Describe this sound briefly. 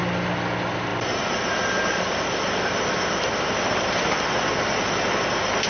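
Tractor-trailer running on the road, a steady mix of engine and tyre noise heard from inside the cab.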